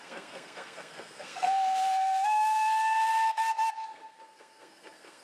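Steam locomotive's whistle, blown once for about two and a half seconds. It steps up a little in pitch partway through and stutters briefly before it stops. Underneath is the running noise of the moving train, before and after the whistle.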